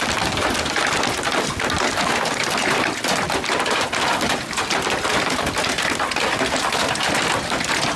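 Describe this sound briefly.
Golf-ball-sized hail pelting a wooden deck and the gravel ground in a dense, continuous clatter of countless impacts.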